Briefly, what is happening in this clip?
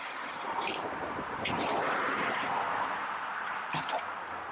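A fork scrapes and rustles through old straw bedding.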